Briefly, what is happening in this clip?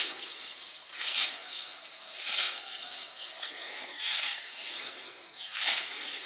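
A scythe with a long wooden snath mowing tall grass by hand.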